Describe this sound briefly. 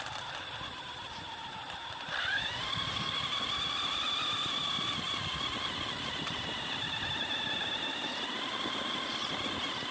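Electric motor and drivetrain of a 1/10-scale Redcat RC monster truck whining as it drives, the pitch rising and falling with the throttle over a rushing noise.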